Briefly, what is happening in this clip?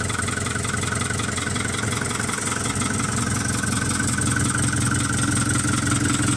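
Ford New Holland 4835 tractor's four-cylinder diesel engine idling steadily.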